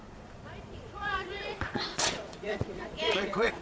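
Voices calling across a soccer field, with one sharp thump about two seconds in and a couple of fainter knocks around it.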